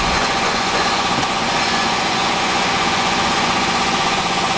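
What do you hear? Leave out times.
Steady mechanical hum of a running machine, made of several held tones.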